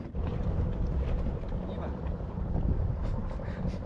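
Wind buffeting the microphone in a steady low rumble, over choppy sea water lapping at a small open boat.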